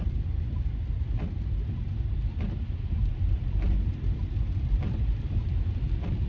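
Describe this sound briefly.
Steady low rumble of a car driving on a rain-soaked freeway, heard inside the cabin: tyres on wet pavement and the engine.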